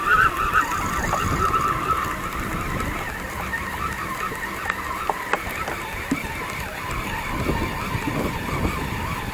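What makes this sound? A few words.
fishing reel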